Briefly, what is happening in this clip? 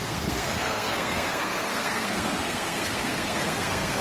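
Steady rushing noise of wind on the microphone.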